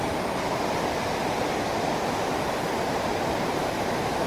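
Steady rushing of a swollen mountain stream cascading in white water over boulders.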